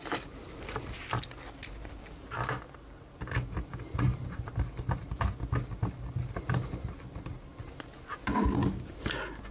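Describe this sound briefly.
Small hand screwdriver driving a screw that fastens the ZX81's circuit board into its plastic case: irregular light clicks and scrapes of metal on plastic.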